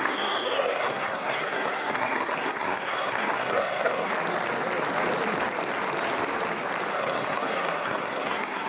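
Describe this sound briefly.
Concert audience applauding steadily, with a few short cheers.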